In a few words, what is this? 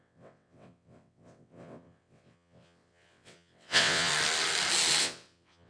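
electric ratchet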